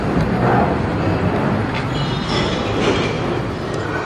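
Steady rumbling background noise with a faint low hum, without distinct events.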